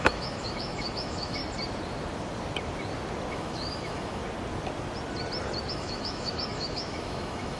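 A small songbird singing, twice, a phrase of about seven identical short high notes at a quick even pace, with a few single calls between, over a steady background hiss. A sharp click right at the start.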